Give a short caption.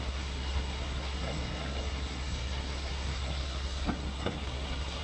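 Muffled underwater rumble and bubbling of scuba gear.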